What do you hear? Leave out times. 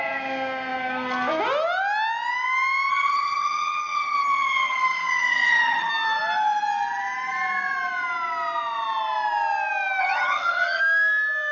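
Fire apparatus sirens.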